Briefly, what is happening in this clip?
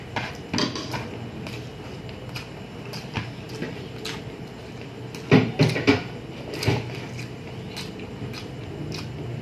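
Mouth sounds of someone eating chicken feet adobo by hand: chewing, with scattered small clicks and knocks of fingers and food against a ceramic plate.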